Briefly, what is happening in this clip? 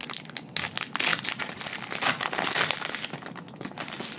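The shiny foil wrapper of a Japanese Pokémon card booster pack crinkling and tearing as it is opened by hand.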